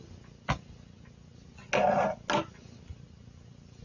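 A few short, sharp clicks and taps from Chromebook key presses capturing stop-motion frames and a small wooden paintbrush being nudged along the tabletop. One comes near the start, one about two-thirds of a second in, and a close pair around two seconds in.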